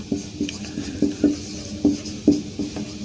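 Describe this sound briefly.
Marker pen writing on a whiteboard.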